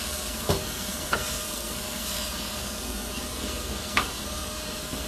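Sliced onions sizzling in a nonstick frying pan while a wooden spatula stirs them, knocking against the pan three times.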